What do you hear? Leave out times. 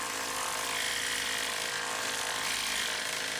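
Cordless impact wrenches hammering steadily in reverse as they back a large lag screw out of wood, in sped-up footage.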